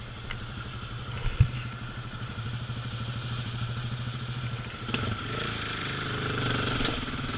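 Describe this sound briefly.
KTM 690's single-cylinder four-stroke engine running under way, its note swelling and easing with the throttle.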